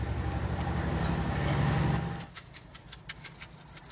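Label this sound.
engine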